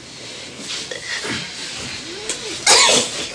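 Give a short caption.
A person's voice.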